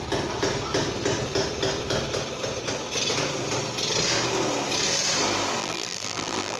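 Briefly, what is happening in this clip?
Hand-tool work on a motorcycle engine.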